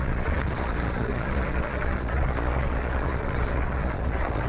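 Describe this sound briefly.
Heavy wind buffeting on a helmet-mounted GoPro as a mountain bike descends a dry dirt trail at speed, with the tyres rolling over dirt and stones and short knocks and rattles from the bike over bumps. The rear tyre is running with no air pressure, on its insert alone.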